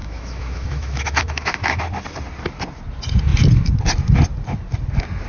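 Hand work on artificial turf: short scratchy scrapes and clicks of a tool and fingers on the plastic grass fibres, then a run of dull knocks from about halfway through as the strip is pressed and tapped down into the seam.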